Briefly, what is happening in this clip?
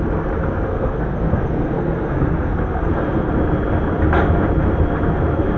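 Beko front-loading washing machine running a wash, its drum turning the laundry with a steady low rumble.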